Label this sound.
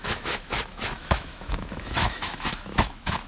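snow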